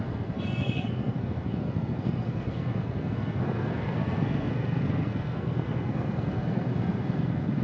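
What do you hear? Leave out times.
Dense motorbike and scooter traffic.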